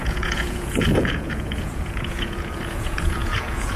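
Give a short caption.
A motor vehicle approaching and passing close by on the street.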